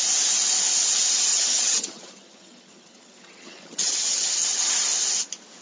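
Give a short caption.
Airbrush spraying paint in a steady hiss.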